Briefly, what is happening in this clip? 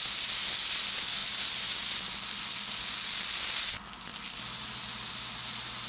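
Beef burger patties sizzling in a hot pan, played in reverse.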